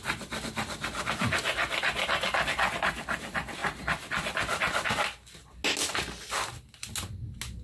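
Quick back-and-forth rubbing of a small burnishing tool over clear vinyl transfer tape on a board, several strokes a second, pressing the vinyl decal down so it sticks. The rubbing stops about five seconds in, and a few sharp crackles and taps follow.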